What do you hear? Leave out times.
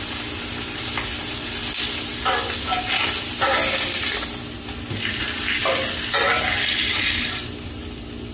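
Ribeye steak sizzling steadily as it sears on a Blackstone flat-top griddle.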